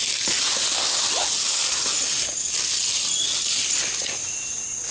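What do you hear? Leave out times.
Forest ambience.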